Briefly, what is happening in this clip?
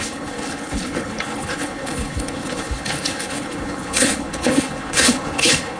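Kitchen knife cutting green onion on a wooden cutting board.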